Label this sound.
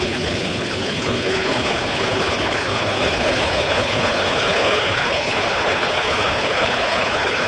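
train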